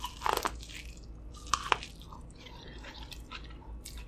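A bite into an ear of elote (corn on the cob) coated in crushed Flamin' Hot Cheetos, with the loudest crunch in the first second, then chewing with scattered small crunches and clicks.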